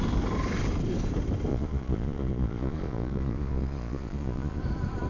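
Wind buffeting the microphone of a Hero XPulse 200 motorcycle under way, over the steady noise of the road and engine, a little brighter in the first second.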